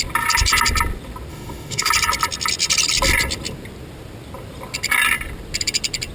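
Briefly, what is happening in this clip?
European goldfinches at a metal feeder of sunflower seeds: bursts of rapid scratching and clicking as they peck and shuffle the seeds and grip the feeder, about six bursts with gaps between, some with a low thud.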